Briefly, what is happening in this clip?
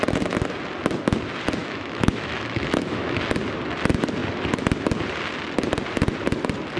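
Fireworks display: aerial shells bursting in a continuous barrage, many sharp bangs in quick succession with no pause.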